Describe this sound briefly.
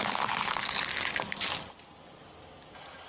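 A car tyre crushing bell peppers and other crunchy items on asphalt.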